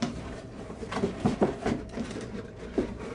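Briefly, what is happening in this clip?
A cardboard shipping box being opened by hand: a knife cutting and scraping along the taped seams, flaps pulled open, and crumpled kraft packing paper rustling as it is pushed aside. The sounds are irregular scrapes, crinkles and knocks of cardboard being handled, over a faint steady hum.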